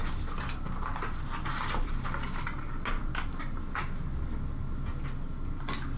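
Several light clicks and taps from a small cardboard box and a plastic card case being handled and opened, over a low steady hum.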